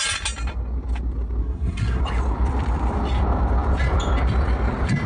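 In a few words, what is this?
tire iron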